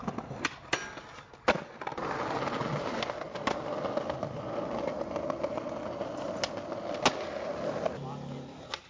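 Skateboard sounds: sharp clacks of the board, then skateboard trucks grinding steadily along a stone ledge for about six seconds, with a few more clacks near the end.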